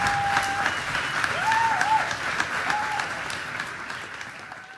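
Audience applauding, with a few voices over the clapping; the applause fades steadily and is gone just before the end.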